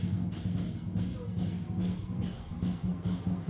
Sh-Luo temple 西羅殿 - Pilgrimage activity
The regional pilgrimage activity.進香活動
West Central District, Tainan City, Taiwan, March 2014